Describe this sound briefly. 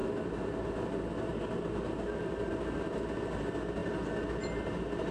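A Metro Manila MRT Line 3 train heard from inside a moving passenger car: steady rolling and motor noise with a constant hum, unbroken throughout.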